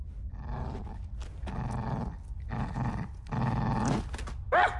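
Small dog snuffling at the ground in four short bursts, then giving one short high yip near the end, the loudest sound.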